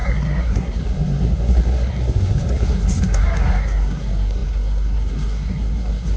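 A low, steady motor rumble with a hum in it, like an engine running.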